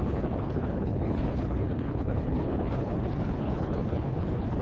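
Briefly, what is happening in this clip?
Wind buffeting the microphone: a steady, loud, low rumble with no break.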